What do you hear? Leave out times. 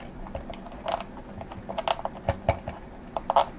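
Irregular light clicks, taps and short rustles of hands handling wires and plastic cable ties against a clear acrylic case.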